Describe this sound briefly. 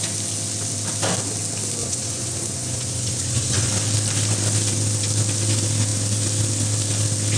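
Minced-meat ćevapi and a pljeskavica patty sizzling steadily on a hot grill grate. Metal tongs click against the grate now and then, over a steady low hum.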